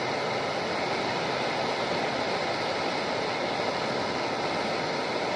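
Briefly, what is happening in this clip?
Handheld gas torch running with a steady hiss of flame while it burns and melts a plastic toy truck.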